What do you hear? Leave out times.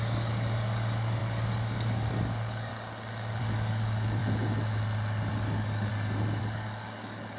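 John Deere 4020 tractor's six-cylinder engine working under load as it pulls a five-bottom plow, a steady low drone that grows fainter in steps as the tractor moves away.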